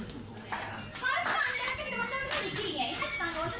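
Voices of adults and children talking and chattering nearby, with a few sharp knocks among them.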